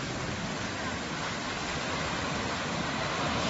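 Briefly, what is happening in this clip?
Small waves breaking and washing on a sandy beach.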